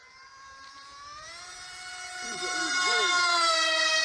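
Small remote-control model plane's motor whining as it flies close by, rising in pitch about one and a half seconds in and growing louder to a peak near the end, then dipping slightly in pitch.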